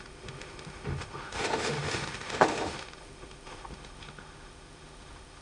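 Soft rustling and handling noise, with one light click, as small die-cast toy cars are picked up and set down.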